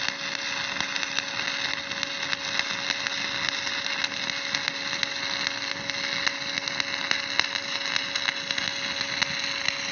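Stick (SMAW) welding arc crackling steadily, with a steady hum underneath, as a stringer fill pass is run on a flat-position groove-weld test plate.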